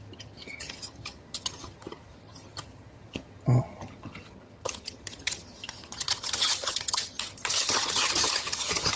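Wrapper of a 2023 Bowman Baseball hobby card pack being torn open and crinkled by hand: a dense run of crackling rips from about five seconds in, after a stretch of light handling ticks and a single knock just before four seconds.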